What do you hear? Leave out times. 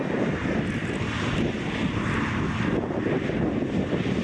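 The ACO 600 Oubaas articulated tractor's V12 twin-turbo engine running loud and steady as it works in the field.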